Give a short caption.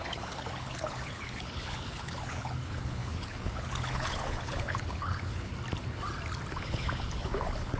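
Shallow creek water flowing and sloshing, over a steady low rumble, with scattered light clicks and knocks.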